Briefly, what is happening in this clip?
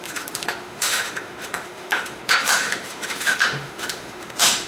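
Scissors cutting around a thin plastic water bottle: an irregular run of sharp snips with the plastic crackling.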